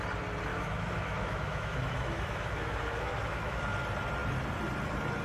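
Heavy diesel semi-truck engine running steadily with a deep, even rumble.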